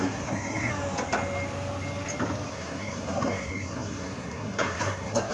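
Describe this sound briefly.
Komatsu hydraulic excavator running.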